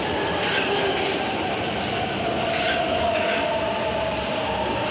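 São Paulo Metro Line 3 train G16 running past close by along the platform: a steady, loud rush and rumble of wheels on rail, with a faint thin whine rising out of it after the middle.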